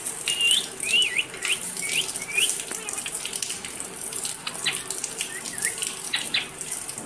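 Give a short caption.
Rose-ringed parakeet giving short squeaky whistled chirps in quick runs of three to five notes while being bathed, over a steady splash of running water.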